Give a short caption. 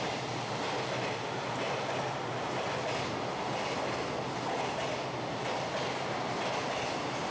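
Long freight train of JR container wagons passing at speed, its wheels clattering over the rail joints in a rhythmic clickety-clack. There is a steady low drone underneath.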